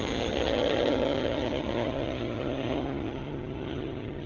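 Jet airliner engines heard from beside the runway: a loud, steady rushing noise that eases slightly after about three seconds.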